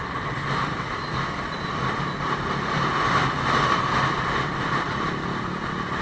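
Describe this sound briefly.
Motorbike engine running on the move.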